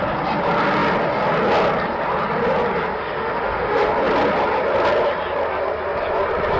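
F-16 fighter jet's engine noise during aerobatic manoeuvres: a loud, steady jet rush that eases slightly in the middle and builds again near the end.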